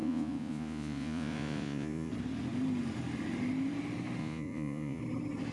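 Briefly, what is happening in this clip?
Exotic car engines revving and pulling away, their pitch rising and falling with repeated blips.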